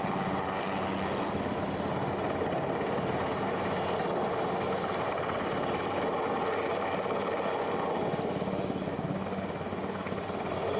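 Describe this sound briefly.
Aérospatiale Alouette-family light turbine helicopter flying overhead: steady rhythmic rotor chop under a constant high turbine whine.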